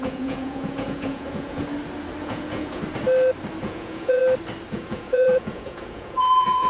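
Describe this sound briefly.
Electric train passing, its running noise carrying a slowly rising whine, overlaid by the Japanese telephone time signal.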